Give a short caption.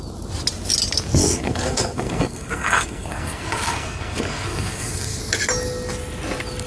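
Steel utensils clinking and scraping at intervals: a metal spatula and spoon working on a large iron griddle, and spoons against steel plates and bowls.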